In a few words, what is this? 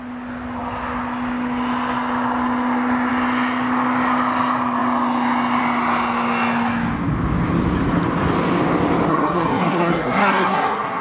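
car engine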